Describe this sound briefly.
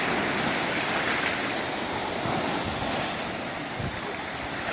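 Ocean waves breaking and foaming up a sandy beach. The rushing surf rises and falls as each breaker comes in.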